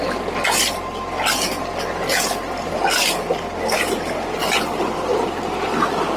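Water and wet soil sloshing in a gold pan as it is swirled, with a splash roughly every second. This is the washing that runs the light material over the rim and leaves the heavy particles in the bottom of the pan.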